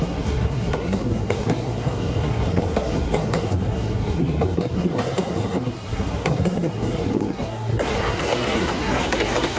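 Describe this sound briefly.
Electric trains passing close by, their steel wheels clattering over rail joints in a continuous run of knocks.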